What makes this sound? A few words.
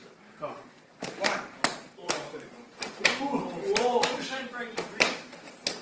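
punches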